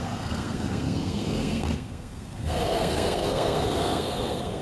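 A person breathing slowly and deeply, close to the microphone: a soft breath, a brief pause, then a longer, louder breath starting almost three seconds in. A faint click comes just before the pause.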